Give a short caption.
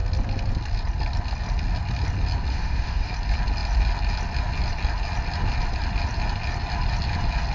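Wind and road noise on a moving bicycle's camera microphone.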